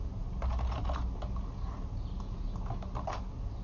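Computer keyboard keys being typed in short, irregular bursts of clicks.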